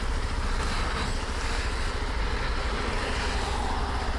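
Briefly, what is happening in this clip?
Hero XPulse 200's single-cylinder engine running steadily as the motorcycle pulls away and rides slowly along the road, with wind rush on the microphone.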